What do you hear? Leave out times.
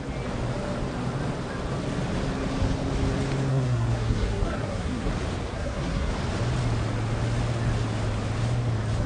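Motor yacht engines running as the boats cruise past, with water washing in their wake and wind buffeting the microphone.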